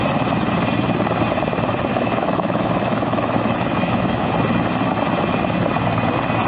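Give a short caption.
Sikorsky S-64 Skycrane (Erickson Air-Crane) heavy-lift helicopter hovering low, its turbines and main rotor running steadily while it draws water up its snorkel hose to fill its firefighting tank. Rotor downwash blasts spray off the water.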